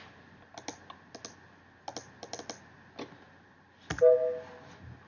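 Computer keyboard and mouse clicking in scattered taps. About four seconds in, a sharp click followed by a short steady two-note tone, the Mac's alert beep as the delete keypress is rejected.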